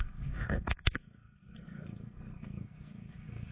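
Mother cat purring with a low, steady rumble while nursing her kittens. A few sharp knocks come about half a second in.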